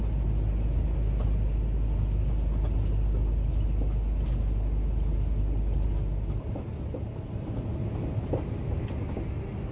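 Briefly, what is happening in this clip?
Truck engine and road noise heard from inside the cab while driving on a highway.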